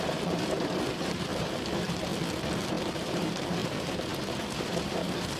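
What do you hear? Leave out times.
Steady low hiss and rumble of background noise with a faint hum, even throughout, with no distinct events.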